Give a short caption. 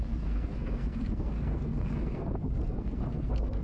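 Wind buffeting a moving camera's microphone: a loud, steady low rush with scattered small knocks.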